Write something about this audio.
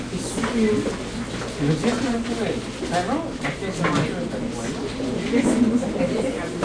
In a goverment office people work and walk around their desk. Recorded with zoom H2n in stereo.